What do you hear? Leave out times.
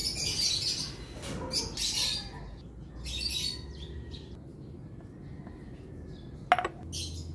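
Hands rubbing spice into raw chicken breasts on a plastic tray.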